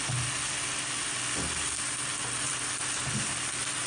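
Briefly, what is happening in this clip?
Jalebi batter frying in hot oil in a cast-iron skillet.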